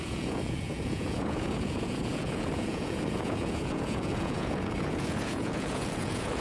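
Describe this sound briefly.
Wind rushing over the microphone of a moving motorbike, with the bike's engine running steadily beneath it.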